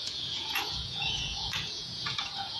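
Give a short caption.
Metal parts of a diesel injection pump clicking and tapping as they are handled and taken apart by hand, about half a dozen sharp, separate clicks over a faint steady hiss.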